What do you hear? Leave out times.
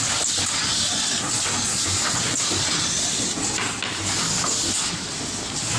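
Rigid box making machine running.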